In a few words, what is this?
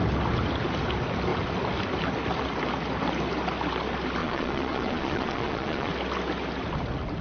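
stream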